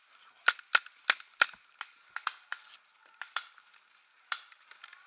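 Paintball markers firing: four loud, sharp shots in quick succession about a second in, then scattered fainter shots through the rest of the stretch.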